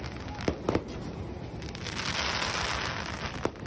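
Aerial fireworks bursting overhead: a continuous dense hiss of bursting shells, with sharp bangs, three close together just under a second in and another near the end.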